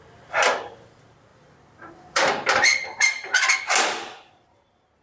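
A door being unlocked and opened: a scuff, then a quick run of sharp metallic clacks and knocks with a brief metallic ring, which stops about four seconds in.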